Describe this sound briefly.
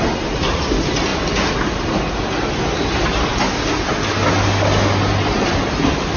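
Automatic power-cord plug crimping and insertion machines running: a dense, steady mechanical clatter full of fine clicks, with a low hum that comes and goes several times.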